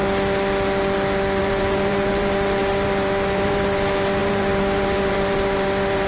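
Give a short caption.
Brushless electric motor (RCTimer 5010 630KV on a 4S LiPo) driving the delta wing's propeller in flight, a steady whine over wind hiss as picked up by the onboard camera.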